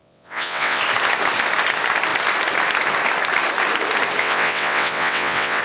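Audience applause, many people clapping, starting suddenly about half a second in and holding steady.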